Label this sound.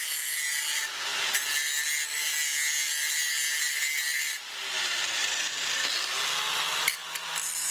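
angle grinder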